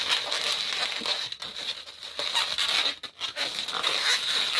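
Latex modelling balloons (260 size) rubbing and squeaking against each other and against the hands as one is wrapped around another, in a continuous, irregular stream of squeaks and rustles.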